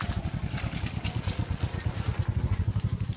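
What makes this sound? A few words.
vehicle engine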